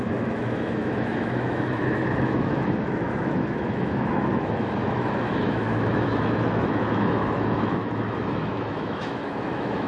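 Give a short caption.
Diesel engines of semi trucks running and pulling slowly through a lot, a steady low rumble.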